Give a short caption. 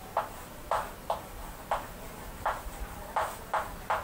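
Chalk writing on a blackboard: a string of short, irregular taps and strokes as letters are written.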